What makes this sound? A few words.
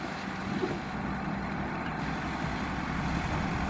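motor grader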